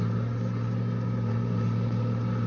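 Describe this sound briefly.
Case IH 7210 Magnum tractor's six-cylinder diesel working steadily under load while it pulls a large square baler through straw, growing louder as it approaches.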